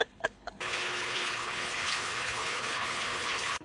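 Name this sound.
shower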